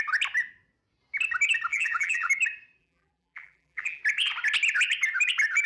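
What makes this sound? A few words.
bulbul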